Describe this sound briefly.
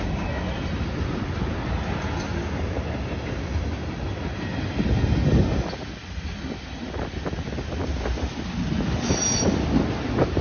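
Freight cars rolling past on a curve: a steady rumble of steel wheels on rail with repeated clicks from wheels crossing the joints.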